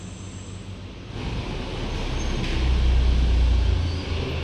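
A van's engine rumbling as it drives up, growing louder from about a second in, loudest just past the middle, then easing off as it slows.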